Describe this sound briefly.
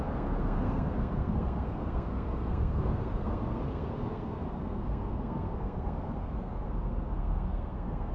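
City street ambience: a steady wash of road traffic.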